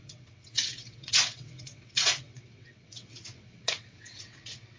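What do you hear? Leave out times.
Topps Pro Debut foil card packs being torn open and cards handled.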